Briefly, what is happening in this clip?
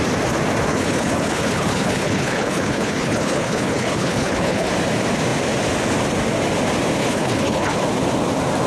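Surf breaking and washing up a sandy beach.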